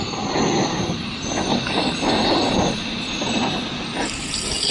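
A low, uneven rushing noise, then about four seconds in water poured from a plastic bottle starts splashing into a steel cooking pot on a portable gas stove.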